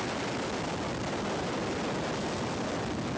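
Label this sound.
wind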